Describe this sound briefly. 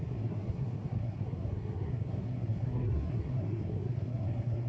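Transit bus with a Cummins ISL9 diesel engine and ZF Ecomat automatic transmission, heard from on board while underway.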